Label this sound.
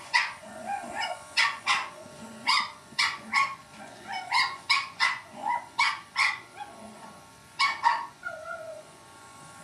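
dog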